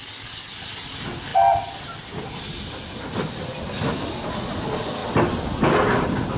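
Miniature steam locomotive moving off with its cylinder drain cocks open: a loud, steady hiss of escaping steam, with a few irregular puffs from about halfway through. A brief short tone sounds about one and a half seconds in.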